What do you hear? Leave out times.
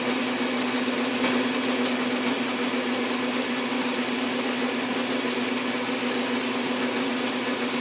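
South Bend 9-inch lathe running steadily with a constant hum, its tool cutting an aluminum pulley and throwing stringy chips.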